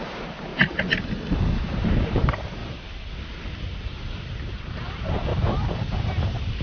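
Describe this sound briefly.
Wind buffeting an action camera's microphone in uneven gusts, over the steady hiss and scrape of skis sliding and turning on packed snow.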